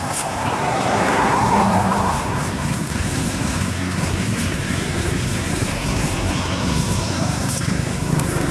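An engine running steadily at a constant speed, with a louder swell about one and a half seconds in and a few light taps over it.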